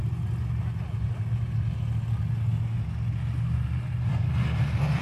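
A pack of dirt-track Sportsman race car engines running together around the oval, a steady low drone. A hissing rush grows in over the last second.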